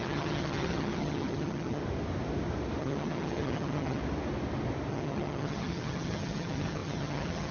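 Ocean surf washing onto a sandy beach: a steady rush of noise, slightly fuller near the start.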